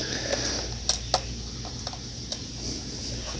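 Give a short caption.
Scattered light clicks and taps of hands handling a plastic toy gel blaster and its hopper while gel beads are loaded.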